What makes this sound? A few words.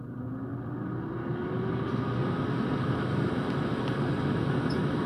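air fryer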